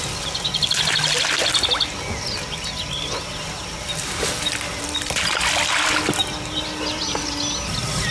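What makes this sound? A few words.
splash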